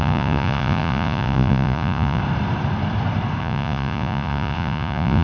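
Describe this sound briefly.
Combine harvester cutting wheat: a steady mechanical drone with a faint whine.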